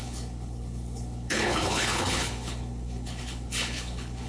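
Bread pan set down on a wire oven rack: a knock about one and a half seconds in, followed by a short scrape as the pan is slid into the oven.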